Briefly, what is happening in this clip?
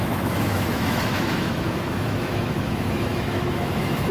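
Freight trains passing close by. First a double-stack container train runs by with a steady rumble and the clatter of wheels on rail.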